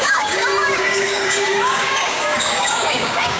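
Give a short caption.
A basketball bouncing on a hardwood gym floor during play, under constant voices and shouts from players and spectators that echo in the gym.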